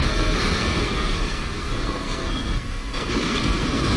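Surf breaking and washing up on a gravel beach, a steady rush of water, with wind rumbling on the microphone.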